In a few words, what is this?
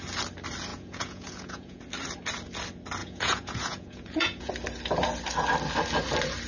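knife scraping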